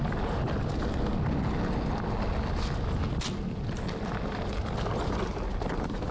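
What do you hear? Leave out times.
Bicycle rattling and jolting down a steep, rocky downhill trail.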